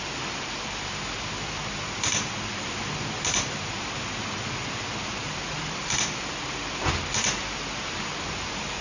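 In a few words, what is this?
computer mouse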